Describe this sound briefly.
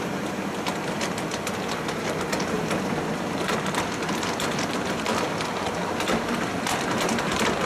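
HO scale model diesel locomotives running on the layout's track: a steady light rattle of motors and wheels.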